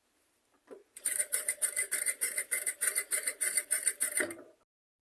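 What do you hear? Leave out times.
Electric sewing machine stitching through layered tulle in two runs.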